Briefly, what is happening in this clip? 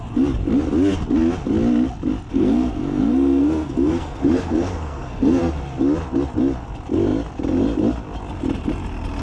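Beta 300 RR two-stroke enduro bike engine on a trail ride.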